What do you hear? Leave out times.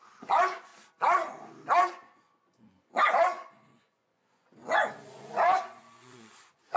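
Two miniature schnauzers barking repeatedly, short barks coming in quick runs of several with brief pauses between.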